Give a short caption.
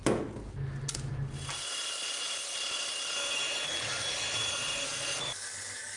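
A few sharp hammer blows on a pin punch, driving the pins out of a knife handle.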